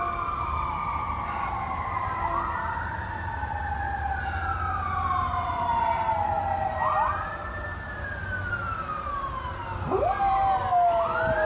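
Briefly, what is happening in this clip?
Fire truck sirens wailing, several at once, rising and falling and overlapping.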